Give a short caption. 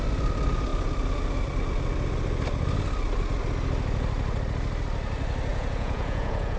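Suzuki GSX-8S's 776 cc parallel-twin engine running on the road, heard from on the bike.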